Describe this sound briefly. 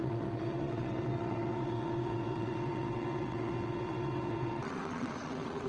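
Steady drone of aircraft engines holding several fixed pitches.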